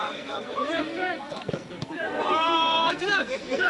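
Football players shouting to each other during play, with one long held call about two seconds in and a few short sharp knocks.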